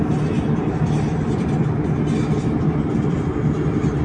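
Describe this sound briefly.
Steady drone of an airliner's turbofan engines and airflow heard inside the passenger cabin in flight.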